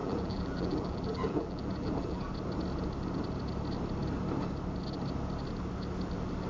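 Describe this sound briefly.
A diesel railcar running steadily at speed, heard from inside the carriage: a continuous rumble of wheels on rail under a steady low engine drone, with faint scattered clicks.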